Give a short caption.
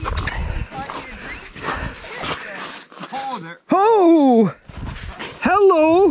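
A person imitating a loon's wail.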